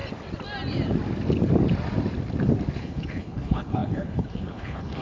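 Wind buffeting the microphone in uneven low rumbles, with faint distant voices calling now and then.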